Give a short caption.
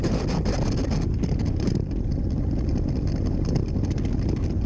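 Lego train's electric motor and plastic wheels running on plastic Lego track, heard close up from on board the train.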